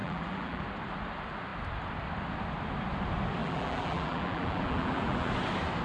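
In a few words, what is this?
liquid pouring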